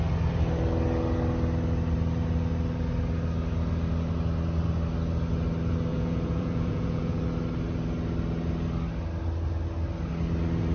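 Piper Cherokee's piston engine and propeller droning steadily in flight, heard from inside the cabin. The sound starts and stops abruptly.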